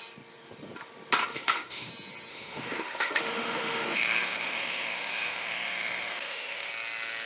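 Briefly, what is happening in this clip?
Woodshop power machines working hardwood boards in turn.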